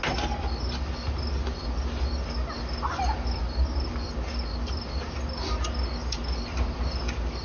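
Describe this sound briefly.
Crickets chirping in a steady, even rhythm over a low rumble.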